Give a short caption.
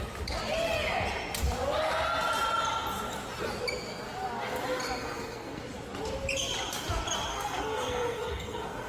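Badminton play in a large hall with a wooden floor.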